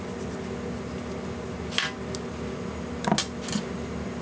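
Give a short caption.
A few short knocks and clicks of kitchen utensils being handled during food prep.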